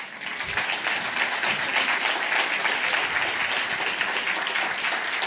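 Audience applauding, the clapping swelling in during the first second and then holding steady.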